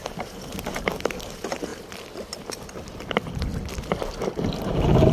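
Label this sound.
boat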